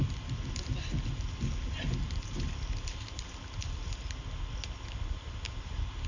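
A wood fire burning in a brick-lined trench, crackling in scattered sharp pops over a low steady rumble.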